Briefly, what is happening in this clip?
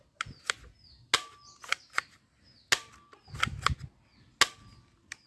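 Plastic toy guns clicking and knocking as they are picked up and handled, a string of separate sharp clicks.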